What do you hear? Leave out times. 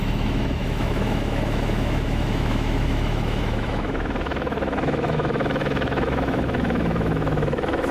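Heavy diesel engines of fire apparatus running steadily, with the engine note rising and falling a few times as a rig moves.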